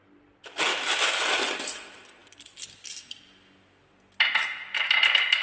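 Glass marbles clinking and clattering against each other: a loud burst about half a second in that dies away, a few single clicks, then steady clicking from near the end as marbles are set onto a wooden wavy slope track and knock together.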